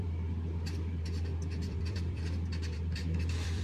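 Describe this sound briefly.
A pen scratching on paper as words are written by hand: a string of short, irregular strokes. Under it runs a steady low hum.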